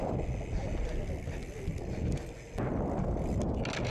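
BMX bike riding across a skatepark's coated surface and up a concrete ramp: steady tyre rumble with wind on the microphone, and a few sharp clicks near the end.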